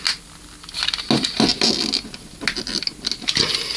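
Hard plastic clicking and rubbing as fingers pry at a Transformers Generations Goldfire toy car's clipped-in door panel, trying to unpeg it. A few sharp clicks stand out, about a quarter second in and around one and a half seconds in. The door clip is tight and does not come free.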